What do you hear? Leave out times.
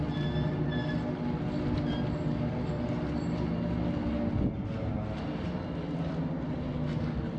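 Movable bridge drive machinery running as the bridge closes: a steady mechanical hum with a rumbling, rail-like grind.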